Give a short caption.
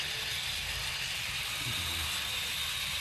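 Battery-powered HO-scale CC206 model locomotive running at full power around plastic track: a steady whirr and rattle from its small electric motor, gearing and wheels.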